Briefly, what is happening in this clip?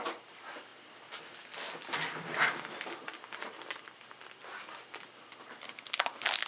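Thin plastic wrapping around a gun-cleaning cloth crinkling and rustling in irregular bursts as it is handled.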